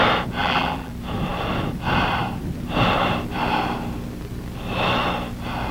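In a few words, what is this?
breathing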